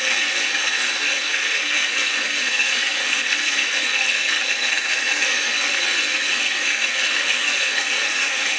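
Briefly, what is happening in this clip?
Handheld gas torch burning with a steady hiss while it heats a copper refrigerant pipe joint for brazing.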